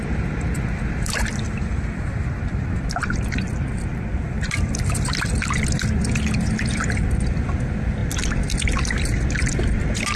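Hands splashing and swishing water in a metal bowl while washing pieces of cleaned fish, with scattered drips and small splashes. The splashing is sparse at first and busier from about halfway through.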